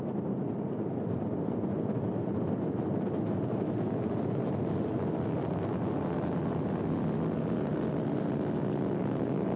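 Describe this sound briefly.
Ariane 5 rocket lifting off.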